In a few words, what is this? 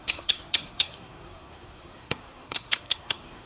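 clicks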